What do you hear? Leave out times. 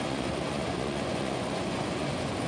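Helicopter in flight heard from inside the cabin: a loud, steady drone of engine, rotor and wind, with a few constant whines running through it.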